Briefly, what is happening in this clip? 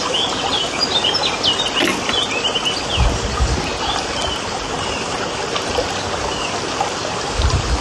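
Outdoor ambience.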